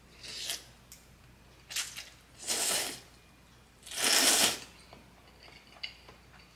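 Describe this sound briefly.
A person slurping ramyun noodles off chopsticks: about five noisy slurps.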